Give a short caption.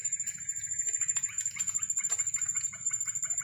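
Night-time swamp chorus of calling creatures: a steady, high-pitched insect trill throughout, with other rapid pulsing calls coming and going.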